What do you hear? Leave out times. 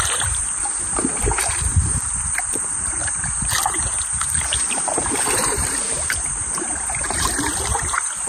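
Kayak paddles dipping and splashing in the water at an irregular pace, with a few sharp knocks. A steady high-pitched drone continues behind them.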